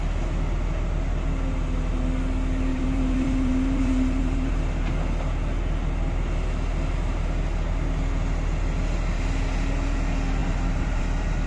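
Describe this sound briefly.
Diesel engine of a Volvo EC950E crawler excavator running under load as it digs and loads a haul truck: a steady low drone whose tones shift as the machine works.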